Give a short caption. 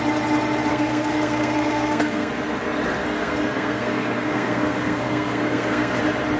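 Metal lathe running and cutting a 6-inch bar of 6061-T6 aluminium.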